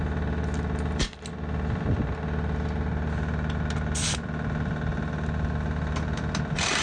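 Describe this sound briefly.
A truck engine idling steadily, with short bursts from a pneumatic impact wrench working the wheel's lug nuts.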